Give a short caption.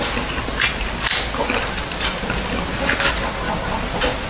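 Eating sounds: a person chewing and eating rice and fish curry by hand from a steel plate.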